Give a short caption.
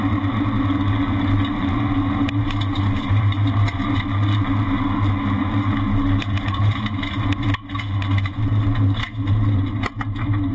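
Renault Twingo R1 rally car's engine running hard at high revs, heard from inside the cabin.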